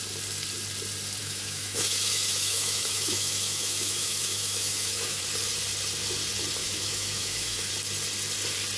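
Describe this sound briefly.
Chopped onions and green chillies sizzling in hot butter in a pan, over a steady low hum.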